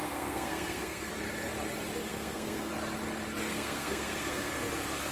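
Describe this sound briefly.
Steady machinery hum, even and unbroken, with a few held tones in it.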